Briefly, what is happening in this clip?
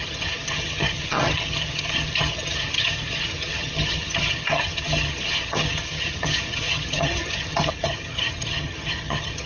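Dried anchovies stir-fried in oil in a nonstick wok over high heat: a wooden spatula and a mesh strainer tap and scrape against the pan many times over a steady sizzle.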